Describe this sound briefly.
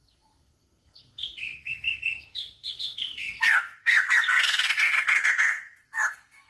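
Female white-crested laughingthrush calling a mate.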